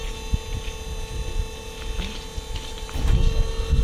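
Steady electric whine of the track machine's emergency backup electric motor driving the hydraulic pump as it raises the lifting and tamping unit, with a low rumble swelling near the end.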